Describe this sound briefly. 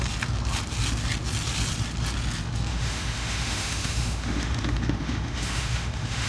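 Wet, foamy suds of a soap and baking-soda cleaning mix crackling and squelching as soaked sponges are squeezed and worked.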